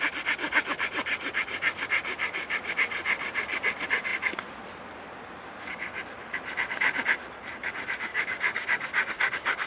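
Small folding saw blade cutting through a thin wooden stick with quick back-and-forth strokes, about four or five a second. The sawing breaks off for about a second a little before halfway, pauses briefly again later, and stops near the end as the piece is cut off.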